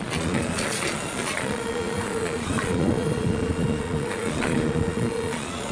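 Hyster electric forklift's motors whining as it is operated, with a steady mid-pitched hum that comes on three times for about a second or more each, over a low rumble of wind on the microphone.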